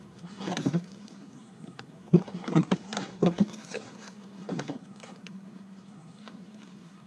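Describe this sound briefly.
Hands rummaging through a cardboard box of curbside trash: plastic bags and a straw hat rustling, and items clicking and knocking together in irregular bursts.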